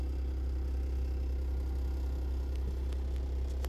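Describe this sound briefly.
2017 Kenworth T680's 12.9-litre turbocharged inline-six diesel idling steadily, heard from inside the cab as a low, even drone.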